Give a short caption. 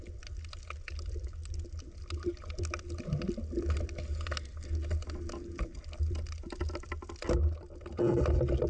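Underwater ambience picked up by a submerged camera: a steady low water rumble with scattered crackling clicks.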